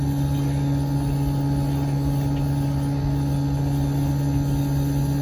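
Daikin RXB18AXVJU mini-split outdoor heat pump unit running in heating mode just after first start-up, a steady low hum.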